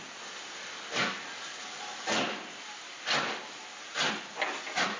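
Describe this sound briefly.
LMS Stanier 'Black 5' 4-6-0 steam locomotive No. 45305 starting a passenger train.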